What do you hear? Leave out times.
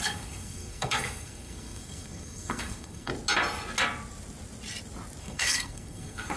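Metal spatulas scraping across the steel top of a Blackstone flat-top griddle and knocking against a pan in a handful of short strokes.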